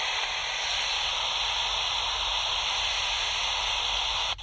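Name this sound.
spirit box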